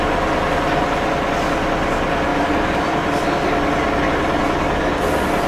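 Inside an Iveco Urbanway 12M city bus under way: its engine and drivetrain running steadily with road noise through the cabin. A faint high hiss comes in about four and a half seconds in.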